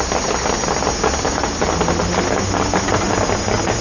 富陽自然生態公園, Da'an District, 台北市 - Cicadas cry and rain
Thunder, in the park, Rainy Day
Zoom H2N MS+XY